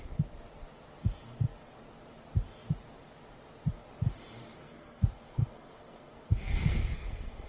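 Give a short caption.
Slow heartbeat.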